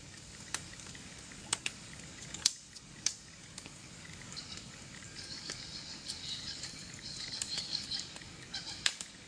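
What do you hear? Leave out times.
Upright piano burning: a wood fire crackling, with sharp, irregular snaps and pops over a steady hiss.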